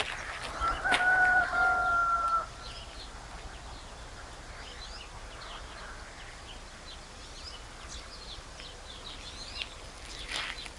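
A rooster crowing once, a single long held crow of about two seconds starting just under a second in.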